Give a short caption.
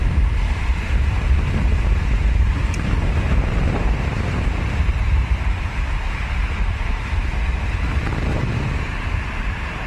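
Steady road and wind noise from inside a moving car, a low rumble with wind gusting on the microphone.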